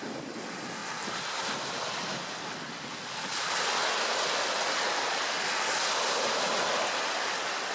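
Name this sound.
waves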